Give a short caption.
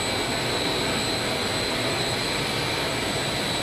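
Blown-film extrusion machine running at production speed: a steady, even machine noise from its blower and Siemens-driven motor, with a thin, high, steady whine over it.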